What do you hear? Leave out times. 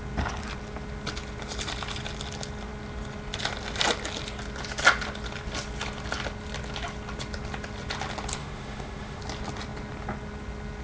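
Baseball trading cards being handled and flipped through one by one: a quick run of small clicks and rustles as the cards slide over each other.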